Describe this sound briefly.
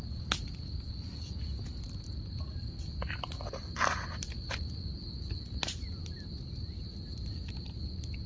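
Light clicks and taps from a small glass spice jar and hands seasoning lamb liver in a glass bowl.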